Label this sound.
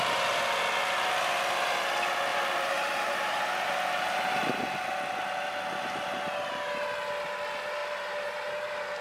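tractor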